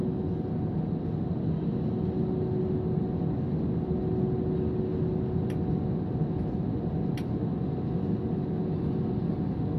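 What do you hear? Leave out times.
Airbus A320 jet engines heard from inside the cabin at low taxi power: a steady, even rumble with a constant hum tone running through it as the airliner rolls slowly along the runway.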